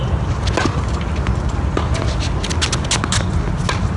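Tennis ball struck by rackets in a rally. A loud serve hit comes under a second in, then a fainter hit from across the court about two seconds in, then a second loud near hit just before the end, with softer ticks between.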